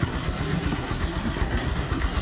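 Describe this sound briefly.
Small fishing boat's engine running steadily under way, with water rushing past the hull.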